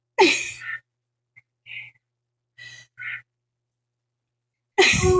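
A frightened woman's gasps and cries in short bursts with dead silence between, the silence typical of a video call's audio cutting out; the loudest is a held, pitched cry near the end.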